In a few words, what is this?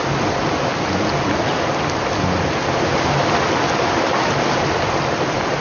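rain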